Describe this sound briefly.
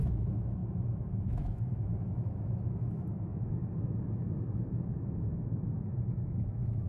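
Steady low drone of a car cruising at highway speed, heard from inside the cabin.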